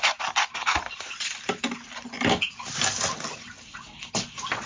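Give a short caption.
Magazine paper being handled: the cut-out page and paper scraps rustling and crinkling.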